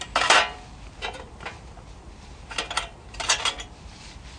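Small metal stove parts clinking and rattling inside a metal tin as a hand sorts through it and lifts out the stove's burner plate. There are several separate clinks, the loudest about half a second in.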